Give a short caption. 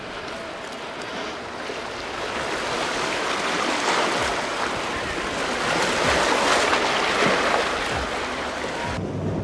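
Waves washing and breaking with wind on the microphone, no engine audible.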